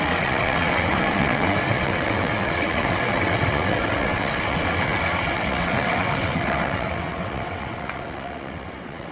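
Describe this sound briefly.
Level-crossing warning bell ringing in a steady repeating tone as a Hankyu electric train passes.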